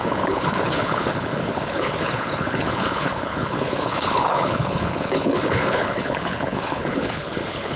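A spatula stirring chicken pieces in a clay pot, with scattered scrapes and knocks over a steady hiss.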